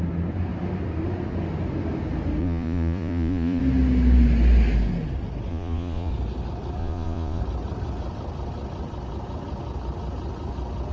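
Road traffic: a motor vehicle passes close, loudest about four to five seconds in, its engine note falling as it goes, over a steady rumble of traffic.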